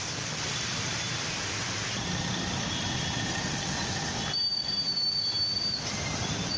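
Traffic wading through a flooded road: a steady rushing wash of water thrown up by tyres, with a city bus pushing through the water. A thin high squeal rises over the wash for about a second and a half a little past the middle, and comes again briefly near the end.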